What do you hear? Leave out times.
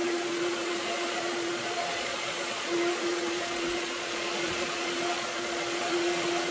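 Anway Clear Trak (Workhorse) upright vacuum cleaner running steadily as it is pushed back and forth over carpet, a constant rush of air with a steady motor hum.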